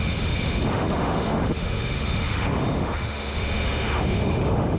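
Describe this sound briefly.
Jawa Babetta 210 moped's small two-stroke single-cylinder engine running at cruising speed with a steady, high engine note, heard under heavy wind noise on the microphone.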